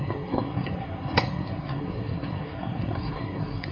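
A toddler's faint chewing and mouth sounds as he eats a forkful of soft hamburger steak, with one sharp click about one and a half seconds in.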